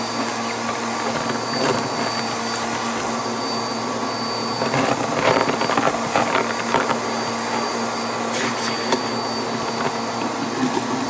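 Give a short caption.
Vacuum cleaner running steadily with a high whine, its hose and crevice tool sucking dust and debris out of a clear plastic dust bin. The debris crackles and rattles irregularly as it is drawn up the hose, louder in spells.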